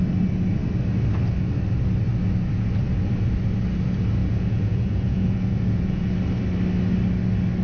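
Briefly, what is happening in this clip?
Boeing 767-300ER's twin turbofan engines at takeoff power, heard inside the cabin through liftoff and initial climb: a loud, steady rumble with a constant low drone.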